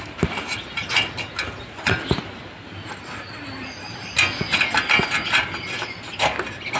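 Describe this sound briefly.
Scattered metallic clicks and knocks from hand tools and parts as the exhaust pipe of a TVS Super XL moped is fitted at its flange.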